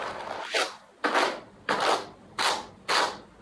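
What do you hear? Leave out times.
A pair of Ashford hand carders brushing cotton, the wire teeth of the carding cloth rasping through the fibres in short strokes. A few sparse strokes come first.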